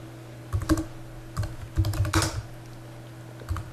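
Computer keyboard typing in short, irregular bursts of keystrokes, over a faint steady low hum.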